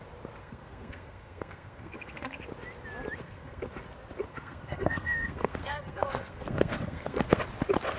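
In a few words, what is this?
horse hooves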